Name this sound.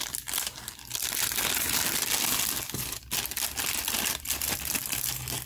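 plastic bag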